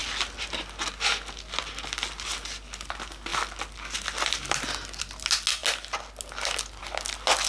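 Parcel packaging crinkling and tearing by hand, in irregular crackles and rips as the address label is torn off, a few sharper rips standing out in the second half.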